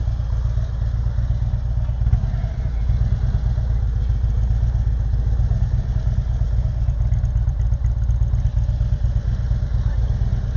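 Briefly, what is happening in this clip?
Motorcycle engine running steadily at low speed, a deep continuous rumble.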